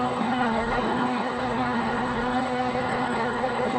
Mont-Saint-Guibert, Belgique - The dump
This is the biggest dump of Belgium. A big machine is catching gas into the garbages.
Mont-Saint-Guibert, Belgium, 2 October 2016, 13:40